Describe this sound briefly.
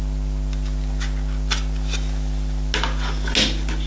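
A plastic CD jewel case being handled and opened, with the disc pressed at its centre hub.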